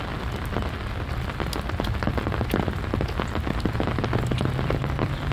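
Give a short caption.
Steady rain falling, with many sharp, close drops landing through most of it.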